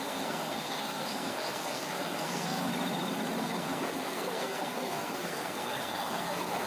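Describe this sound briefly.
Steady, fairly quiet rush of running water, like a small stream trickling, with a faint high tone that comes and goes.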